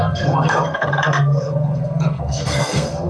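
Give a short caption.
Dry split lentils (toor and masoor dal) poured into a glass bowl.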